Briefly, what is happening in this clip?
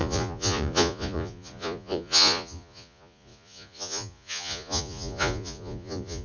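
Clamp bracket of a metal mesh under-desk drawer organizer being twisted loose and the unit handled against a steel shelf: a run of small clicks, taps and scrapes.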